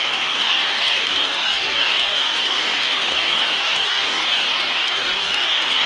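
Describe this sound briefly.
Steady rush of river water running through shallow rapids.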